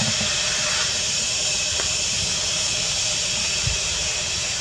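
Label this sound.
insects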